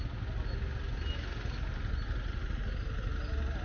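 Wind rumbling on the microphone outdoors: a steady, uneven low rumble with a faint hiss above it.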